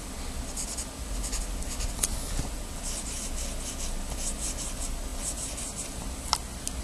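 A drawing tool scratching on paper in short, faint strokes, with a few sharp ticks, one of them right at the end.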